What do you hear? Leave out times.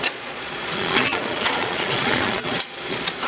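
Automatic rice vacuum packing machine running, with continuous mechanical clatter and clicking.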